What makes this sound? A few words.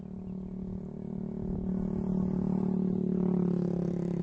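engine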